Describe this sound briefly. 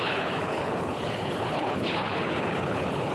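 Steel rolling mill machinery running as a hot bloom is rolled.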